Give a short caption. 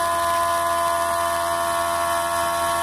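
CNC milling machine's end mill cutting an aluminium plate under flood coolant.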